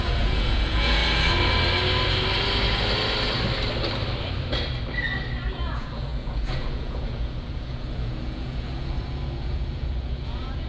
Beigan Township, Matsu Islands - Next to the airport
Next to the airport